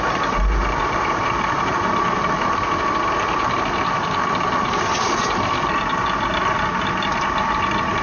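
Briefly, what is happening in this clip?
Small electric motor of a rotating display turntable running with a steady hum and a constant whine, with a few faint clicks.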